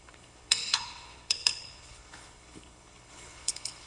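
A metal utensil clinking against a metal cooking pot: a ringing clink about a second in, two lighter ones soon after, then a few faint taps near the end.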